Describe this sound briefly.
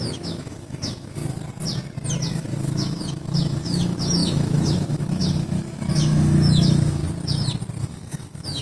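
Small birds chirping.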